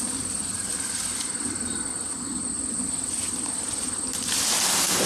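Low steady buzzing of a honeybee swarm under a thin, steady high insect trill. Near the end, a click and then a louder rustling of branches and leaves.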